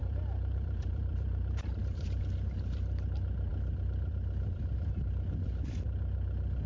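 Mini excavator's diesel engine idling with a steady low drone. Every few seconds come short wet slaps and splashes as silver carp are handled in a muddy puddle.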